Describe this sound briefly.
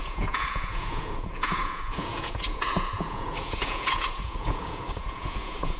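Heavy breathing through a gas mask.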